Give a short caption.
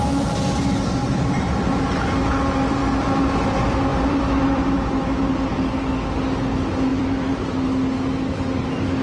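Norfolk Southern freight train rolling past: diesel locomotives running and cars rumbling on the rails, with several steady tones over the rumble.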